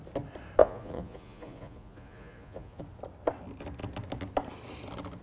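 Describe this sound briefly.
Hand ratchet wrench clicking and metal tools clinking as bolts are tightened on a bronze mast partner, in scattered bursts of clicks and knocks.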